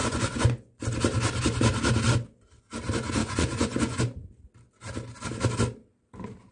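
Peeled apple being grated by hand on a flat metal grater: runs of quick rasping strokes, each lasting a second or so, broken by short pauses.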